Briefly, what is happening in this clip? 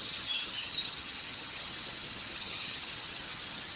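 Steady, high-pitched shrill chorus of forest insects.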